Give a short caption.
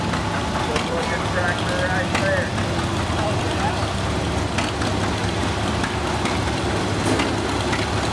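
Vintage farm tractor engines running as the tractors drive slowly past one after another.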